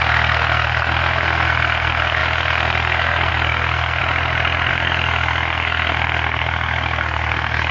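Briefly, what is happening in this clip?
Diesel farm tractor engine running steadily while pulling a cultivator through the soil.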